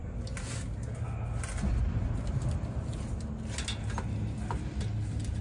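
A few faint metallic clicks and taps of hand work on metal parts, over a steady low background hum, with a dull thump about one and a half seconds in.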